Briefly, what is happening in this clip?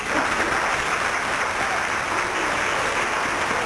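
Audience applauding.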